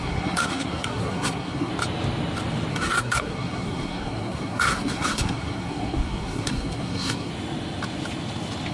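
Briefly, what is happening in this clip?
Steady low wind rumble on the microphone, with scattered sharp clicks and crackles as a cardboard can of refrigerated cinnamon-roll dough is handled and the rolls are set into a silicone pan.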